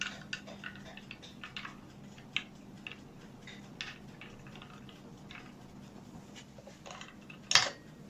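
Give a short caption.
Milk poured in a thin stream into a ceramic mug, quiet pouring and trickling broken by small clinks and taps.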